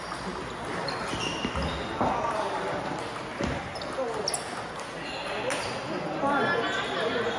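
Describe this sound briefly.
Table tennis ball struck back and forth in a doubles rally: a handful of sharp clicks of ball on rubber paddle and table, irregularly spaced, over the chatter of voices in a large hall.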